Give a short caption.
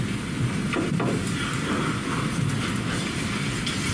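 Meeting-room background noise: a steady hiss and hum with a few faint knocks and rustles.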